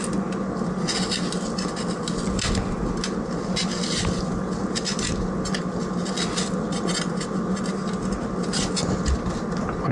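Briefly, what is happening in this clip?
Chef's knife slicing a green olive held in the hand.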